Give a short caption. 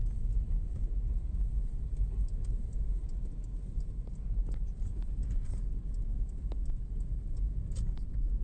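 Car driving on snow-packed roads, heard from inside the cabin.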